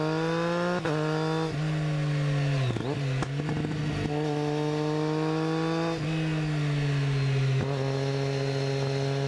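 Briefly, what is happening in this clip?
2012 Triumph Street Triple 675R's inline three-cylinder engine through an aftermarket MASS exhaust, heard onboard, pulling up through the revs under throttle.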